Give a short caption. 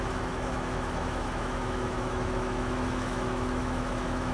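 Lorry-mounted hydraulic crane running steadily as it lowers a steam locomotive boiler, with a steady hum.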